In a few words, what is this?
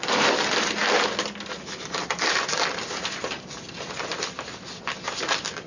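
hood fabric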